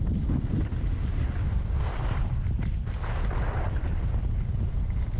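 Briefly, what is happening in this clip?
Wind buffeting a skier's camera microphone during a downhill run: a steady low rumble.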